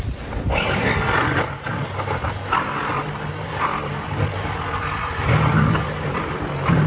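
Handheld power tool run in several short bursts, one after another, over a steady low hum.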